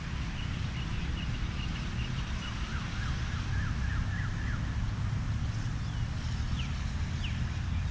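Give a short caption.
A road vehicle going past.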